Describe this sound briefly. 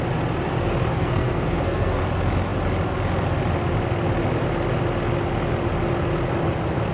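Semi truck's diesel engine running steadily at low revs while the rig is maneuvered slowly.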